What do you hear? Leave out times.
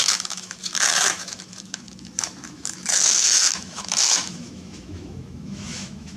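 Velcro hook-and-loop straps on Woof Wear horse boots being ripped open again and again.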